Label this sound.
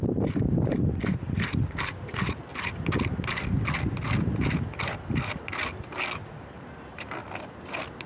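scraper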